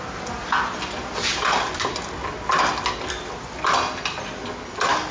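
Metal hoist chain clanking in short bursts about once a second as an engine is lowered on it.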